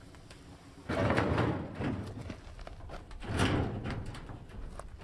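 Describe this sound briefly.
A wood fire being lit in a smoker's firebox.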